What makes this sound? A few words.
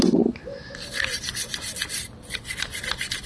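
scrubbing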